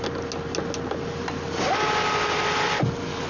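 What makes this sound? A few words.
sunroof motor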